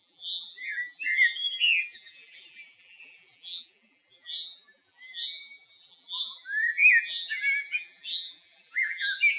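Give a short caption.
Birdsong.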